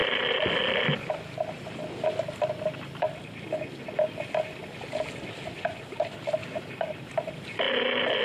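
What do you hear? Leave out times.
Water buffalo cropping and chewing wet grass.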